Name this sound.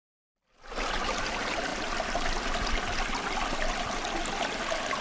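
stream water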